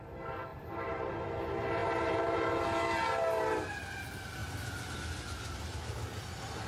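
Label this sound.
passenger train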